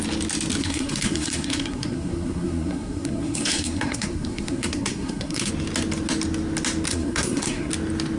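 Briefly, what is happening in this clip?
Small precision screwdriver working screws out of a laptop's plastic bottom case: faint, scattered light clicks and ticks, thicker in two stretches, over a low steady hum.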